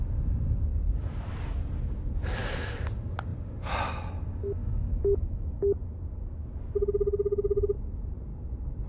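A man's heavy breathing and sighs, a couple of sharp clicks, then three short beeps of a phone call being placed. A telephone ringback tone follows: one low fluttering ring lasting about a second, the Japanese-style ringing signal, with the next ring starting just at the end.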